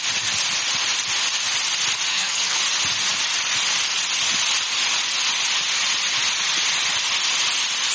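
Hail mixed with heavy rain pelting a car's roof, windshield and hood and the ground around it: a steady, dense hiss of small hailstones striking.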